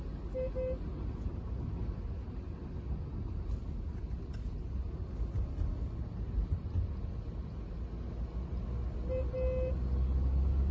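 Cabin noise of a Hyundai Verna 1.6 CRDi four-cylinder turbodiesel sedan on the move: a steady low rumble of engine and road noise, growing louder near the end. Two short beeps sound, about half a second in and again near the end.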